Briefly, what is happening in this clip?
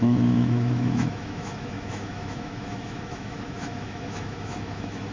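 Graphite pencil scratching and shading on drawing paper, with faint ticks of the pencil strokes.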